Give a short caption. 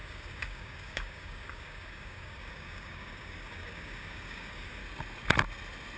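Steady rush of wind and engine noise inside a small skydiving aircraft's cabin with the door open, with a few sharp knocks.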